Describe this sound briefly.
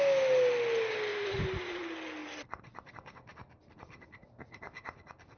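A few hacksaw strokes on copper pipe.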